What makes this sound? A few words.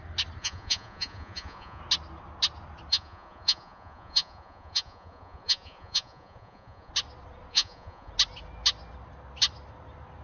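blackbird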